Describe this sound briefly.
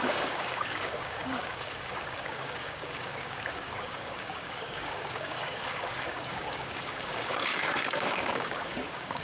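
Shallow stream running over rocks, with splashing from wading through the water.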